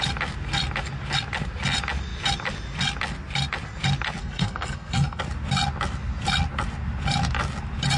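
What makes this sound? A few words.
primer pump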